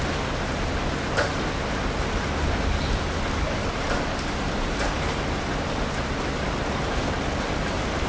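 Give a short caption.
Steady rain falling.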